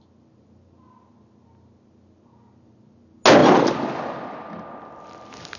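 A single rifle shot from a Sako S20 Hunter in .308 Winchester, firing a 139-grain Norma EvoStrike lead-free load, comes about two-thirds of the way in after near silence. The shot is followed by a long echo that fades over about two seconds.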